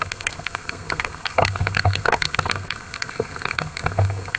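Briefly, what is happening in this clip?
Rain pattering.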